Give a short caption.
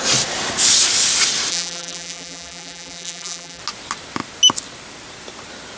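iCarSoft i910 handheld scan tool being handled and its keypad pressed: a knock and some rustling.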